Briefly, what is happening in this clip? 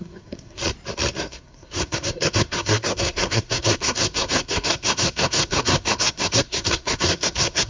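Hand saw cutting wood with rapid, even back-and-forth strokes.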